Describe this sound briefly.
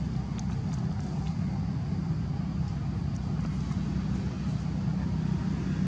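A steady low motor hum, with a few faint scattered ticks over it.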